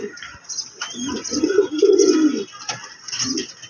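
Fantail pigeons cooing: a few low, warbling coos, the longest between about one and three seconds in, with faint high-pitched chirping behind them.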